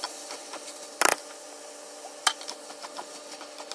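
Wooden utensil knocking and scraping against a wok as stir-fried noodles and vegetables are tossed: scattered light clicks, with a sharper knock about a second in and another about two and a half seconds in, over a steady faint hum.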